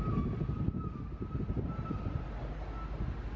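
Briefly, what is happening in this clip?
Passenger train coaches rolling along the track, wheels rumbling and clattering on the rails.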